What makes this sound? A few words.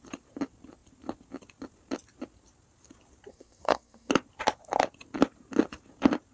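chalk eating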